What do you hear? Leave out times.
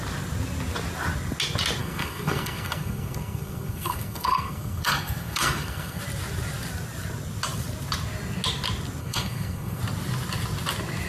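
Scattered metal clicks and clinks from a hand socket wrench being fitted and turned on the main bearing cap bolts of a 5.7-litre HEMI V8 block.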